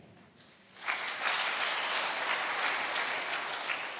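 A congregation applauding, many hands clapping together. The applause starts suddenly about a second in and begins to die away near the end.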